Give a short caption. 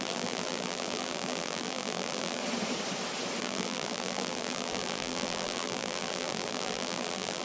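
Small rocky stream rushing and splashing down a low cascade over stones: a steady, even rush of water.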